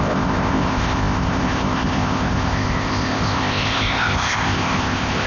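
Street traffic noise: a steady rumble of passing vehicles.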